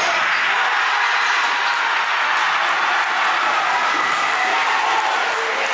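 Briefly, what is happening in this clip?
Basketball game in a gymnasium: steady crowd chatter and calls from the stands and bench, with the ball bouncing on the hardwood floor as it is dribbled.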